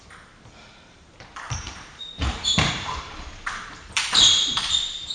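Pause between table tennis rallies in a sports hall: a few dull thuds about one and a half to two and a half seconds in, then short high squeaks of sports shoes on the hall floor as the players set up for the serve.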